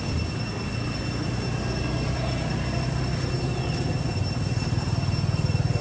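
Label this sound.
engine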